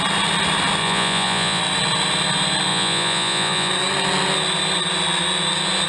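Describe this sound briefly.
A hexacopter's electric motors and propellers run with a steady whine.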